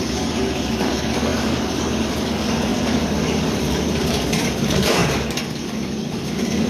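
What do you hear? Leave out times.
Wire straightening and cutting machine running, rattling steadily with a hum as steel wire is drawn through its straightening rollers.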